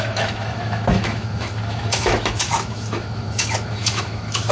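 Close-miked drinking from a glass jar: gulps and swallows with sharp wet mouth clicks scattered through.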